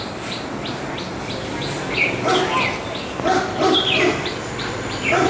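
Bird chirping with a regular string of short, high notes, about three a second. A dog barks several times, starting about two seconds in.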